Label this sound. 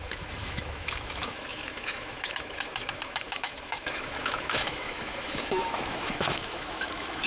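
coffee percolator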